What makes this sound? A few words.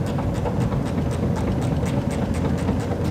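ratchet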